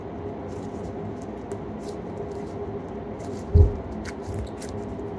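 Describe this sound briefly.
Slime being stretched and pulled between the hands, giving faint sticky clicks and crackles.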